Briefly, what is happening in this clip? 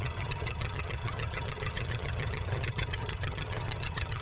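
A 1940 John Deere BR's two-cylinder all-fuel engine running steadily under load while pulling a two-furrow trailed plough. It gives an even, rapid beat of exhaust pulses that does not change.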